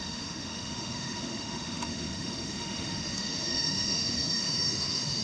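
Cicadas droning steadily as a layered, high-pitched chorus at several pitches, over a low background rumble.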